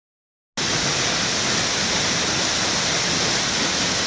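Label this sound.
waterfall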